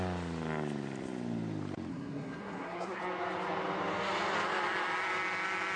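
A rally car's engine note falls in pitch as it drives away. About two seconds in, a Peugeot 106 rally car is heard approaching, its engine running at steady high revs and growing louder.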